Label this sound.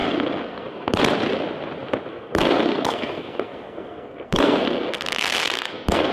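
fireworks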